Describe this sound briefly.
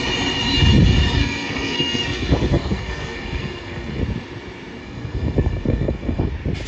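Sydney Trains double-deck electric train passing, its steel wheels squealing on the curved track with a steady high-pitched squeal over the rumble of the running gear.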